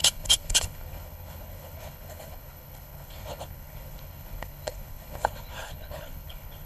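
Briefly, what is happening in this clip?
Raw carrot being scraped with a hand vegetable peeler.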